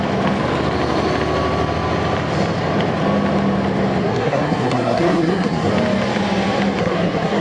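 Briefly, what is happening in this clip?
A NABI 416.15 transit bus's Caterpillar C13 ACERT diesel engine idling steadily while the bus stands still.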